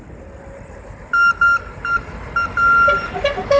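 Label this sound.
truck horn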